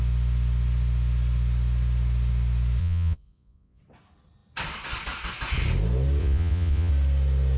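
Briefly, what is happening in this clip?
The 2016 Subaru WRX's turbocharged flat-four idles steadily on a cold start through a Subaru STI/SPT cat-back exhaust and Cobb catted J-pipe. After a short break, the same engine, now breathing through a Cobb titanium cat-back, starts with a brief crank. It flares up, falls in pitch and settles into a steady cold-start high idle.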